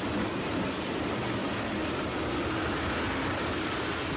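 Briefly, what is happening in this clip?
A freight train of steel tank cars rolling past close by: the steady, loud noise of wheels running over the rails, with a faint whine rising and falling now and then.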